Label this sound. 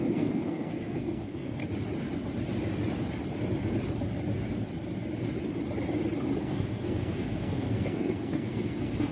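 freight train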